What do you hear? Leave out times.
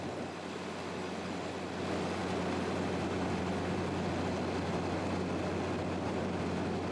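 2013 Frigidaire 12,000 BTU window air conditioner running: a steady low hum with a rush of air from its fan.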